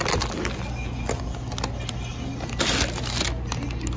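Paper pastry wrapper crinkling and crackling as it is handled and folded open, loudest near the start and again about two and a half seconds in, over a steady low hum.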